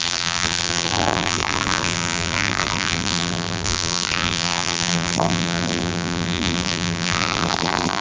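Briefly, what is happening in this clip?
Pages of a large book being turned by hand, one after another.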